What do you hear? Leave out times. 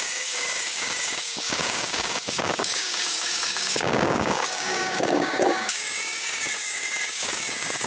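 Angle grinder with a flap sanding disc smoothing the welded edges of a steel anvil: a steady motor whine over the hiss of abrasive on steel, dipping briefly a few times.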